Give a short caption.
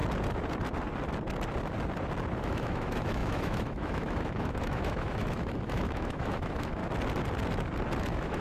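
Wind buffeting the microphone held out of a moving passenger train's window, over the steady running noise of the train along the track.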